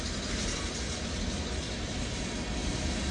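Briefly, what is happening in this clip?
Freight train cars, mostly tank cars, rolling past close by: a steady, loud rumble of steel wheels on the rails with clacks of the wheels over the track.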